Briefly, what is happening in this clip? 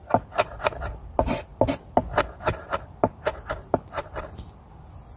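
Curved-bladed knife chopping rosemary on a wooden cutting board.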